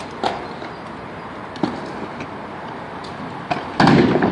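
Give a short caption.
Skateboard or scooter hits on a concrete skatepark: a few light clacks.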